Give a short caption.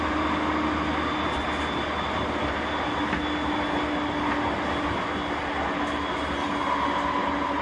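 Running sound of a JR East E231 series 1000 commuter train with renewed traction equipment, heard aboard while the train is in motion. Steady rail and wheel noise.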